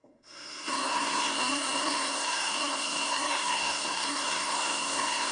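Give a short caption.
Homemade circular saw with an old saw blade, driven by a cordless drill, spinning up and cutting through a wooden block.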